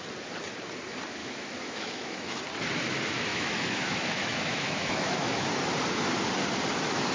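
Shallow rocky river rapids rushing steadily. The sound gets louder and brighter about two and a half seconds in, then keeps building slowly as the river is approached.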